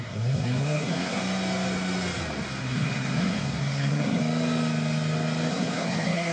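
Engine of a lifted 4x4 on mud tyres revving under load as it climbs through broken shore ice. The revs drop and climb back twice in the first three seconds, then hold a steady, higher note.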